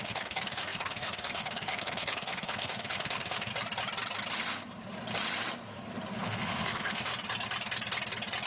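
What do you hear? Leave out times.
Small-block Chevy 283 V8 idling through short open headers, a steady, loud exhaust note.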